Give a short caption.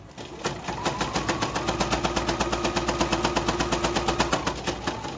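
Electric sewing machine stitching through a thick seam of many folded fabric layers.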